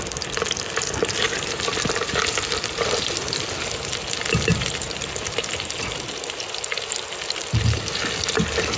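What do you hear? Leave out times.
Beef sizzling as it browns in oil in a small billy can over a wood fire, with a steady crackling hiss.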